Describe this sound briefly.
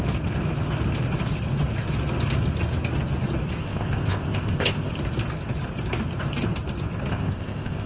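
Heavy rain with hail: a steady downpour hiss packed with many sharp, irregular clicks of hailstones striking a wooden deck.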